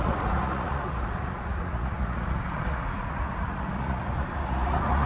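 Steady low rumble with a faint hiss of background noise, with no distinct event.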